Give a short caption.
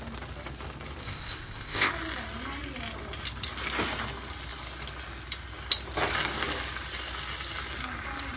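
Spaghetti being tossed in a pan of simmering white sauce.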